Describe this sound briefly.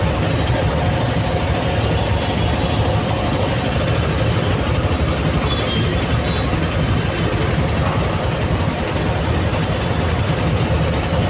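Road traffic in a jam.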